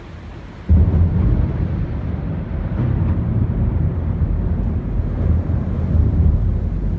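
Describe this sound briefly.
Heavy rain falling steadily.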